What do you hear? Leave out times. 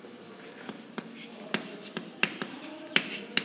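Chalk writing on a chalkboard.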